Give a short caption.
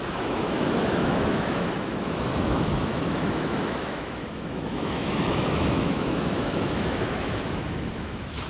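Ocean surf washing in around the shallows, swelling and fading in waves.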